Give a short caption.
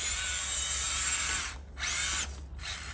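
Electric drive motor and geared drivetrain of a Losi Night Crawler SE, a 1/10-scale RC rock crawler, whining as it crawls. The whine rises and falls in pitch with the throttle and stops briefly several times, where the throttle is let off.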